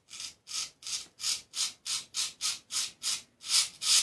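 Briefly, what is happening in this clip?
Luigi Rizzo straight razor shaving lathered short stubble on the neck and jaw.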